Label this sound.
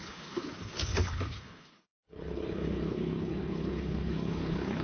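boat engine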